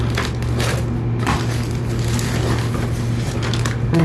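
Plastic bag being handled, rustling and crinkling with a sharper crackle about one and a half seconds in, over a steady low hum.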